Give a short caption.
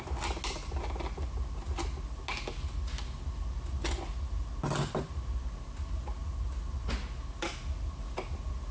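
Scattered metallic clicks and clinks as clutch drums, plates and small parts of a ZF 5HP24 automatic transmission are handled and pulled apart by hand.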